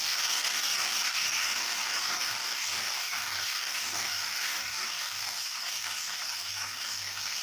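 Curry leaves and dried red chillies sizzling in hot oil in a kadai as they are tempered. The hiss is loudest just as the leaves go in and eases off slowly.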